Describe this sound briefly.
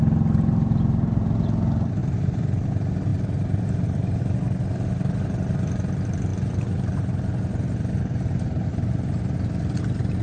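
A small engine running steadily.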